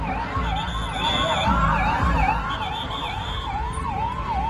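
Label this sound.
ambulance siren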